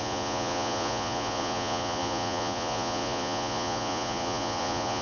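Steady cabin noise inside a Boeing 737-500 in flight: the drone of its wing-mounted CFM56-3 jet engines and the air rushing past the fuselage, with a steady low hum running through it.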